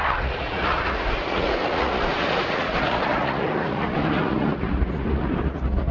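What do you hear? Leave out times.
Four F/A-18 Hornet jet fighters flying overhead in formation.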